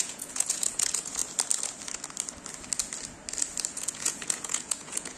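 Bubble wrap and plastic packaging crinkling as it is handled, in many small, irregular crackles.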